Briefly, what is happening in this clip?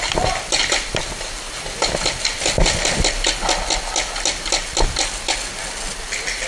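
Paintball markers firing.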